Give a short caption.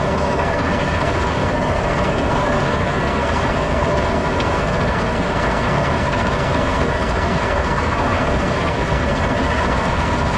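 Metso 130 jaw crusher running under load: a steady, loud mechanical din of the vibrating feeder and crushing, with blasted limestone rattling over the feeder's steel bars and a steady whine running through it.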